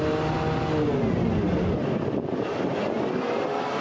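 A motor vehicle engine running close by, its pitch slowly rising and falling over a steady rumble.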